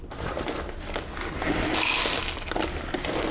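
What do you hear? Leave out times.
Small crushed-stone gravel rattling in a plastic scoop and trickling into a planter: a few short spills.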